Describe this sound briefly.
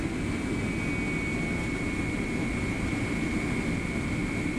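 Inside the cabin of a Boeing 757-200 landing: a steady rush of engines and airflow with a faint high whine.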